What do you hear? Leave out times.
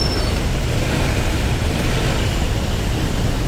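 Steady low rumble of a motorcycle ride through city traffic: engines and road noise around the rider.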